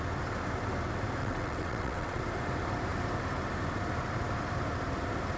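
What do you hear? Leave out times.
1995 Ford F-150's 5.0-litre V8 idling steadily in park or neutral.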